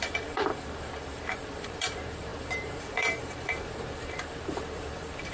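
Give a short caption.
Handling noises from wiring work inside a fan's metal motor housing: a handful of sharp clicks and light clinking knocks.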